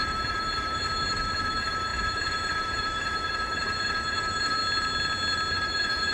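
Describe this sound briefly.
Railway level-crossing warning bell ringing continuously and steadily, a high unbroken ringing, with a low rumble underneath.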